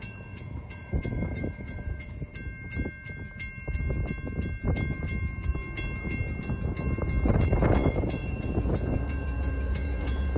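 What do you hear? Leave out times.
WCH mechanical crossing bell ringing with rapid, evenly spaced strikes, over the rumble of the freight train moving off.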